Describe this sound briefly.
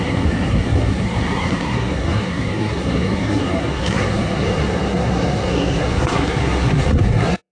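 Toyota RAV4 engine running steadily.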